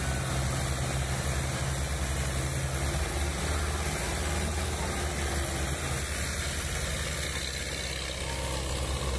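Diesel tractor engine running hard under heavy load, straining to pull a loaded sugarcane trolley. Its low note holds steady, with a shift in tone about three seconds in.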